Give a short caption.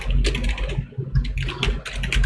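Typing on a computer keyboard.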